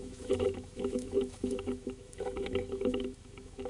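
Basset griffon hound growling in short, repeated bouts at a downed deer, with rustling and scattered clicks from its movement.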